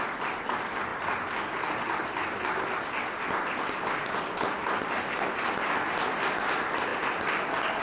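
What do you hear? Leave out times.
Audience applauding: sustained clapping from a seated crowd in a lecture hall, with no letting-up.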